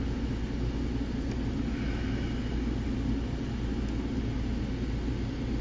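Steady low background rumble, with a few faint, light clicks of a hook pick working the pin stack of an M&C Color lock while setting a pin.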